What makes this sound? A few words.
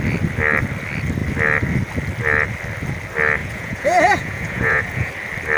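frog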